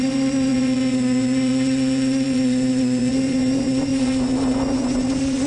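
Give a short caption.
TBS Discovery Pro quadcopter's electric motors and propellers heard from the onboard camera.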